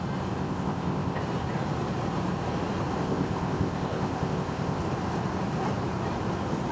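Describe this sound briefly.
Steady cabin noise inside a KLM McDonnell Douglas MD-11 trijet on approach with its flaps lowered: an even low rumble of engines and airflow with a hiss on top.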